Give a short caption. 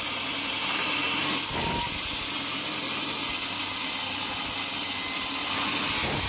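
Band sawmill blade cutting lengthwise through a teak log: a loud, steady hiss of the band in the wood over the running machine.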